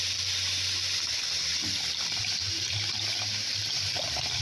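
Coconut milk squeezed by hand through a plastic strainer, streaming and splashing into a hot pan of browned garlic and onion. It makes a steady running, sizzling hiss that slowly fades.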